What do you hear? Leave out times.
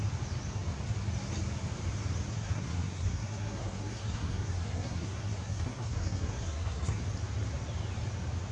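Steady low rumbling background noise, like outdoor ambience.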